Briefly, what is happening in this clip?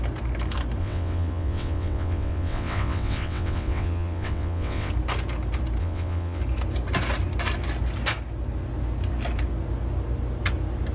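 Small clear plastic zip-lock bag crinkling and crackling in the fingers as it is picked open and handled, a run of quick irregular crackles, over a steady low hum.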